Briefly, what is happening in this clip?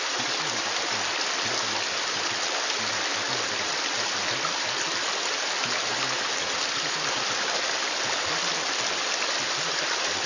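River or stream water flowing, a steady even rush that does not change.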